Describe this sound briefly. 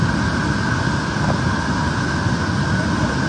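Flash-flood torrent of muddy water rushing down a valley, a steady unbroken rush with the deepest noise low down.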